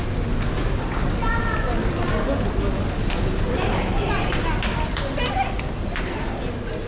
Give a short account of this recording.
At the arrival zone of Marseille airport. The sound of suitcases with different type of transportation roles inside the crowded hall and different type of steps on the stone plated ground. international city scapes - topographic field recordings and social ambiences